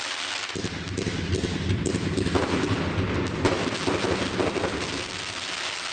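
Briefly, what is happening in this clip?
Professional display fireworks firing and bursting in quick succession: a dense run of bangs and crackle.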